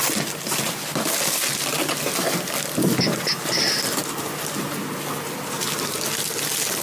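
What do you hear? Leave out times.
Bubble wrap and plastic packaging crinkling and rustling as hands dig into a box and unwrap an item, in irregular crackling bursts.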